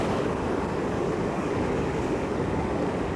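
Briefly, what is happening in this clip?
Ocean surf washing steadily over rocks at the shoreline, with some wind noise on the microphone.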